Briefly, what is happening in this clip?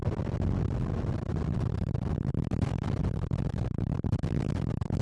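City bus ride with a steady low drone from the bus's engine and road noise.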